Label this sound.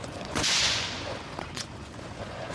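whip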